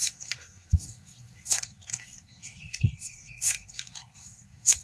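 Large scissors snipping through fresh coconut-leaf strips, several separate short cuts a second or so apart, trimming off the leftover ends of a woven leaf flower.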